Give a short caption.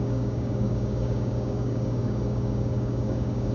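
Steady low machine hum of commercial kitchen equipment.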